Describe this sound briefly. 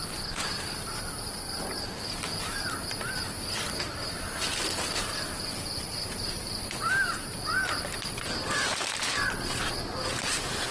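Bean vines and leaves rustling and snapping as green beans are picked by hand.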